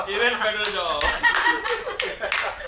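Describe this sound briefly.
A small group applauding.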